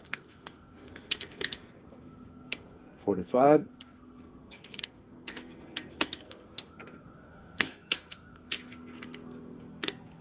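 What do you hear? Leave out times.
Scattered metallic clicks and clinks of a ratchet torque wrench working the connecting-rod cap bolts of a Honda K24 engine block, tightened toward 45 lb-ft.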